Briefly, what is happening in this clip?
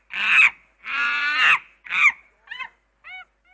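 A long series of loud, high, honking animal cries, one after another.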